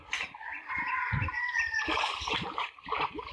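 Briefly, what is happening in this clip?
Water splashing and sloshing in irregular bursts as a seine net is hauled through a shallow pond, with fish thrashing inside the closing net.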